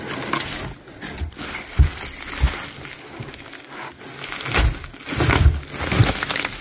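Bubble wrap crinkling and rustling as a wrapped item is lifted from a cardboard box and handled, with a few sharper clicks and knocks.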